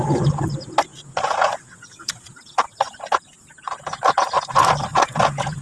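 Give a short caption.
Steel saw chain links clicking and clinking in irregular bursts as the loose chain is handled and fitted around the chainsaw's guide bar.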